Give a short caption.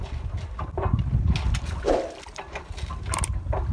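Wind rumbling on the microphone aboard a sailboat under way, with scattered clicks and knocks.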